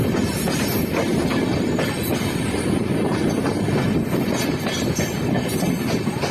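Passenger train rolling along at speed, heard from the coach: a steady rumble of wheels on the track with irregular sharp clicks as the wheels run over the rails.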